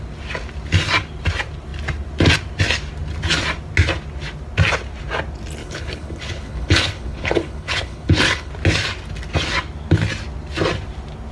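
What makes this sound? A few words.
hand mixing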